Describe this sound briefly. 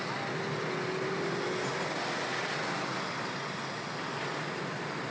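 Steady roar of traffic on a multi-lane city avenue: the engines and tyres of a continuous flow of vehicles.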